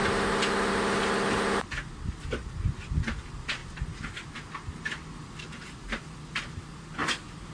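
A steady, even-pitched buzz for almost two seconds that cuts off suddenly, followed by faint scattered clicks.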